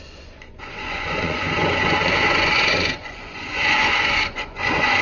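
Turning tool cutting into green persimmon wood spinning on a Jet Mini lathe, hollowing the inside of a goblet's cup: a steady scraping hiss of shavings coming off. It starts about a second in, breaks off briefly around three seconds, then carries on.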